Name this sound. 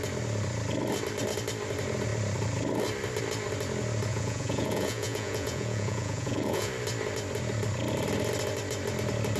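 dirt bike engine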